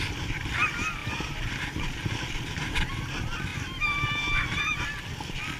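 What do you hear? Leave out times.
Many Alaskan huskies in a kennel yard yelping and howling together, high wavering cries overlapping.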